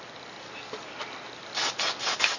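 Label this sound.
spray paint can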